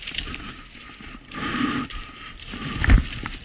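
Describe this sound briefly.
Mountain bike clattering over rocks and dry leaves on a rough trail: a continuous run of irregular knocks, rattles and crunches, with louder jolts now and then, as heard from a camera carried on the bike or rider.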